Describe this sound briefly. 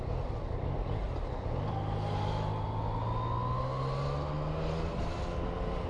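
Yamaha MT-09's three-cylinder engine running under a steady rush of wind and road noise.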